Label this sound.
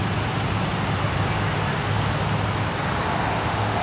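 vehicle traffic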